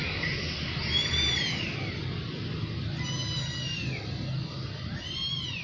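Cat meowing: three high-pitched meows about two seconds apart, each rising then falling in pitch, over a steady low rumble.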